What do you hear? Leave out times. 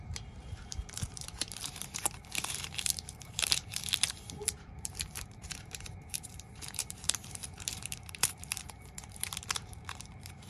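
Foil and plastic candy wrappers crinkling and tearing under the fingers.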